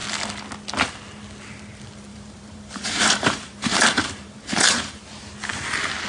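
Hand squeezing and kneading fluffy foam slime in a bowl: soft squishing with crackling, popping bursts as the slime stretches and tears. A cluster of louder pops comes from about two and a half to four and a half seconds in, the loudest near the end of that cluster.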